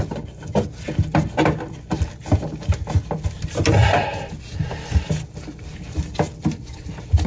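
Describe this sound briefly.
Irregular clicks, taps and knocks of gloved hands fastening metal mounting clips to the underside of a kitchen sink.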